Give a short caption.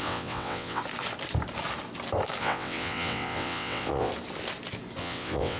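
Rubber-gloved hands squeezing and kneading a raw ground beef and sausage mix with breadcrumbs and eggs in a plastic bowl: continuous wet squishing and squelching, with several louder thumps as the hands press into the bowl.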